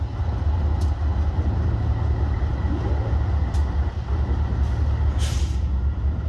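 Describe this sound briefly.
BNSF diesel locomotives rolling past at close range: a heavy, steady engine rumble.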